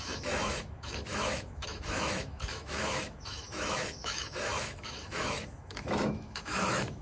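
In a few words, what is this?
chainsaw file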